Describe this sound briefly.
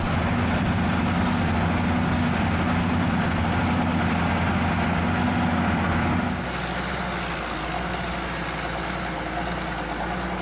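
SAME Titan 190 tractor's diesel engine working hard under load, pulling a plough through the soil.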